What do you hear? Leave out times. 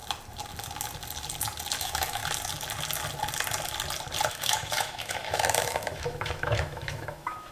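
Silicone-coated whisk beating a thin, frothy custard mixture in a glass bowl: liquid sloshing with quick clicks against the glass.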